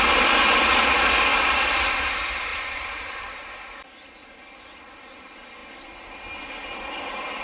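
Rushing noise of an N700 series Shinkansen passing at high speed, fading as the train goes away. About halfway through it cuts to a quieter scene with a steady high-pitched whine, and the rushing of a second N700 train grows louder as it approaches near the end.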